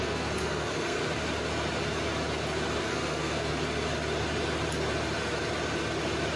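Ricardo R6105IZLD six-cylinder diesel engine of a 120 kW generator set running steadily under electrical load, an even, unbroken running sound.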